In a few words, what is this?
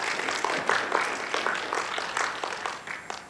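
audience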